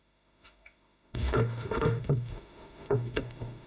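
Phone handling noise on its microphone: a run of sharp knocks and clicks, about five strong ones, over a low hum as the phone is held and adjusted.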